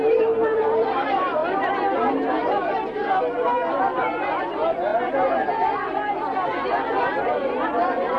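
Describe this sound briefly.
A close crowd of people chattering and talking over one another without a break, heard through an old camcorder tape's dull, thin sound with a steady low hum beneath.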